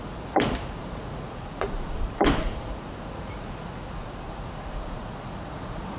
Lithuania, Utena, tree
singing trees in oakwood
2 December